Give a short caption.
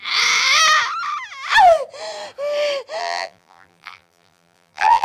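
A woman crying and wailing in a string of short sobbing cries.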